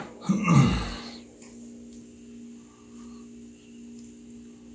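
A person's heavy sigh close to the microphone about half a second in, over a faint steady hum.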